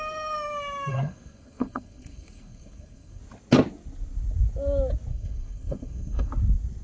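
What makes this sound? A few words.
rooster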